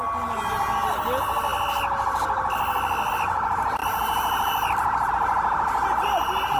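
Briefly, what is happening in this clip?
Police sirens.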